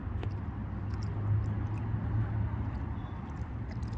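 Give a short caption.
Water lapping and splashing on a rocky shore as a hand works in the shallows, over a steady low rumble, with a few faint clicks.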